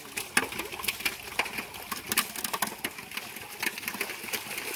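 Irregular wooden knocks and creaks, a few a second, from a small boat moving across the water.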